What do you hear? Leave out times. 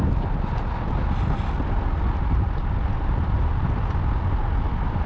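Wind rushing over a GoPro's microphone while riding a road bike: a loud, steady low rumble, with a faint steady tone above it.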